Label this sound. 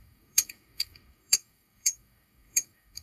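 pistol parts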